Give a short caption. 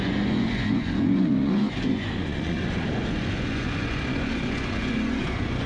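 Enduro dirt bike engine running under way, its pitch rising and falling again and again as the throttle is opened and closed.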